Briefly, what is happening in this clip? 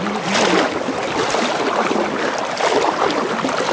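Steady rush of river current flowing over a shallow run.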